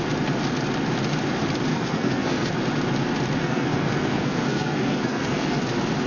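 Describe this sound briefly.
Hurricane wind and driving rain.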